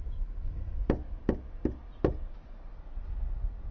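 A fist knocking on a door with the knuckles: four knocks evenly spaced about 0.4 s apart, a little after a second in, over a steady low rumble.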